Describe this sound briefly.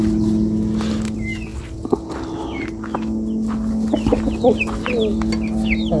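Domestic hens clucking around someone walking among them.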